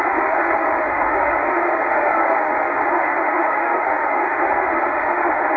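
Shortwave receiver's speaker giving a steady hiss of band noise in USB mode while it is tuned across an empty stretch of the band around 14.7 MHz; no station is heard.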